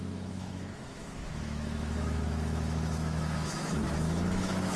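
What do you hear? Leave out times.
Volvo FH4 510 truck with an open, straight-piped exhaust accelerating past. Its 13-litre straight-six diesel climbs in pitch and drops back several times as it shifts through the gears.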